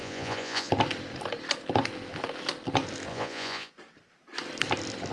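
Juki 241 industrial sewing machine, driven by a high-torque motor rather than a clutch motor, stitching slowly through heavy canvas under foot-treadle control. A sharp click comes with each stitch, about one to two a second. The machine stops briefly about four seconds in, then picks up faster near the end.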